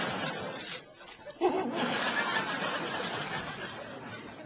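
Audience laughter in two swells. The first dies away about a second in; the second breaks out sharply about one and a half seconds in and slowly tapers off.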